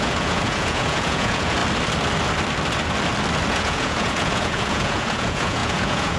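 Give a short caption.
Steady heavy rain falling on a sheet-metal roof.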